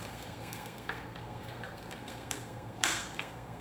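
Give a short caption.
Light plastic clicks and rustling as cable plugs are handled and pushed into a motorcycle helmet's Bluetooth unit.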